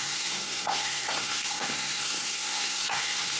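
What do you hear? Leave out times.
Egg fried rice sizzling in a nonstick pan while a spatula stirs and tosses it through the cooked basmati rice and egg-vegetable mix.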